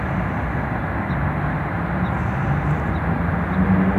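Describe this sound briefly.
Low, steady drone of a river towboat's diesel engines pushing barges.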